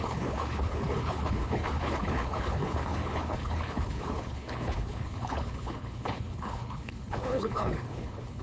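Water splashing and churning irregularly as a swimmer kicks his legs across a pool while holding an inflatable float, with wind rumbling on the microphone. A short vocal sound comes about seven and a half seconds in.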